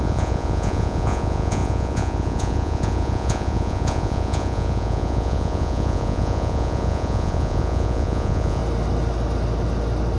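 Belt-driven wheat thresher running under load from a Massey Ferguson 260 tractor as wheat sheaves are fed into its drum, a loud steady drone. A quick run of sharp clicks sounds between about a half and four and a half seconds in.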